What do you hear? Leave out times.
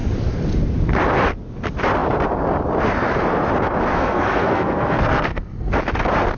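Wind buffeting the microphone of a camera carried on a moving bicycle: a loud, steady rush with a few brief dips.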